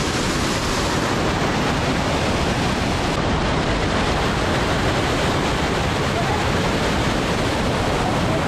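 Waterfall rushing: a loud, steady, even noise of falling water.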